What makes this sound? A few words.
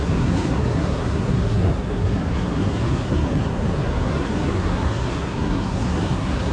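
ocean waves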